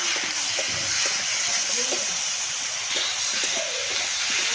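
Potato wedges and tomato sautéing in hot oil in an iron kadai, a steady sizzling hiss, with a metal spoon scraping and knocking against the pan as they are stirred.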